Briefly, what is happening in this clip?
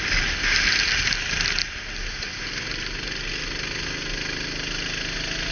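Go-kart engine under way, its pitch climbing steadily along each straight and dropping back for the corners.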